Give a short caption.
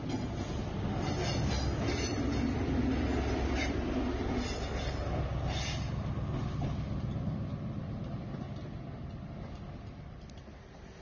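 CrossCountry HST (InterCity 125) running past at the platform, its Mark 3 coaches rumbling with wheel clicks and squeals over the rails.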